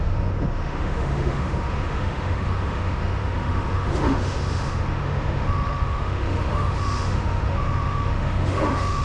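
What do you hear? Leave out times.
Semi truck's diesel engine running low while the rig reverses.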